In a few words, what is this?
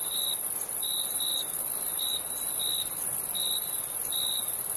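cricket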